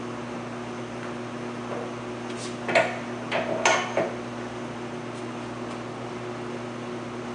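Steady electrical hum of running equipment, with a short cluster of clicks and knocks about three to four seconds in.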